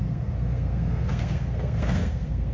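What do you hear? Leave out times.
Double-decker bus in motion, heard from the upper deck: a steady low drone of engine and road noise whose pitch rises and falls as the bus pulls away and slows, with occasional sharp knocks and rattles.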